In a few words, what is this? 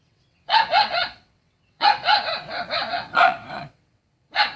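dog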